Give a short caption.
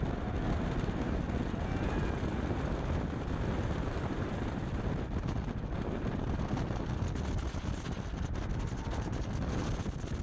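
BMW F10 535i's turbocharged inline-six running hard through an autocross lap, mixed with heavy wind buffeting on the microphone.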